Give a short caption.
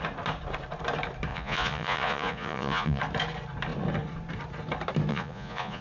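Handling noise: rustling and rubbing with scattered light clicks and knocks, as a flexible plumbing hose and a light's cable are fed down through the top opening of an urn fountain.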